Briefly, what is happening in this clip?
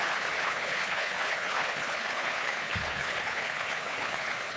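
A large audience applauding.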